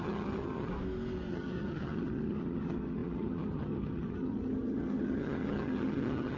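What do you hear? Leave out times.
Pro Truck race engine heard from inside the cab at race pace.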